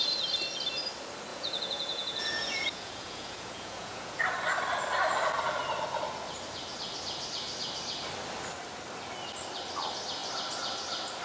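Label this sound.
wild turkey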